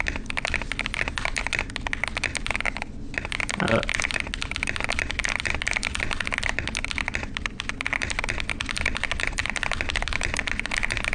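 Fast, continuous typing on a mechanical keyboard: a dense run of keystroke clacks, with a brief pause about three seconds in.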